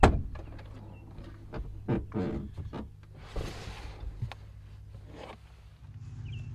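A pickup truck's rear cab door unlatching with a sharp click and swinging open, then a plastic storage tote with a lid being knocked about and dragged off the back seat floor with a scraping rustle.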